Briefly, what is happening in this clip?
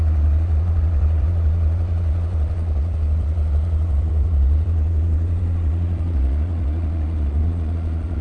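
Caterpillar D6D bulldozer's six-cylinder diesel engine running steadily as the dozer pushes hard clay, a deep continuous drone.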